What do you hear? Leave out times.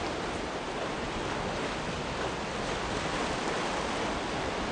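Choppy sea and surf breaking, with wind on the microphone.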